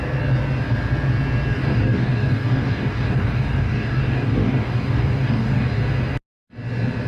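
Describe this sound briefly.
Steady low mechanical hum with a few faint steady whining tones above it, like an engine or machinery running.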